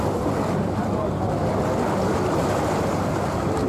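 Steady outdoor background noise without sudden sounds, with faint distant voices.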